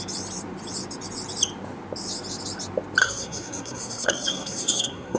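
Marker pen writing on a whiteboard: a run of short, faint scratchy strokes with a few small squeaks.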